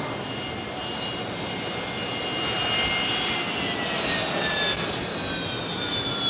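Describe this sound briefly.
Turbofan whine from a Fokker jet's Rolls-Royce Tay engines.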